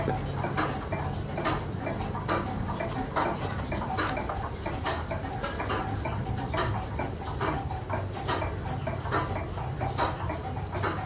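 Mechanical pendulum cuckoo clocks ticking faintly, the ticks of several clocks overlapping at uneven spacing, with the loudest ticks coming a little under a second apart.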